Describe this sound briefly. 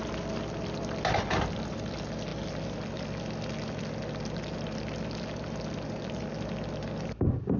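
Creamy pasta sauce simmering and sizzling in a frying pan over a steady hum.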